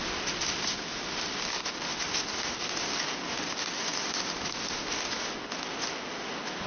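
Thin clear plastic wrapper crinkling and crackling as a pack of foam darts is torn open and darts are pulled out, over a steady hiss.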